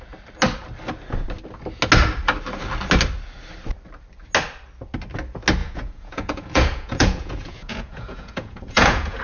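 Plastic retaining clips of a 2012 GMC Sierra's dash bezel snapping loose one by one as the bezel is pried off with a plastic panel tool and a small flathead screwdriver. About seven sharp snaps at uneven intervals, with quieter clicks between. The bezel is held on tight.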